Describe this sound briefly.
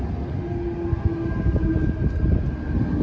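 Sydney Trains electric passenger train running on the rails: a loud, steady rumble of wheels and cars with a few steady tones over it.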